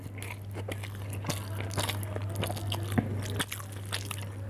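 Close-miked wet chewing and mouth smacks of soft Maggi instant noodles, with irregular clicks and squelches, and fingers squishing into the pile of cooked noodles. A steady low hum runs underneath.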